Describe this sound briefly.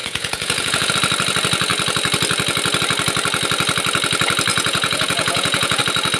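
A small engine is started.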